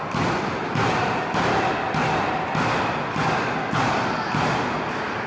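Wrestling crowd clapping and stomping in a steady rhythm, a little under two beats a second, sharp thuds and claps echoing in a large hall.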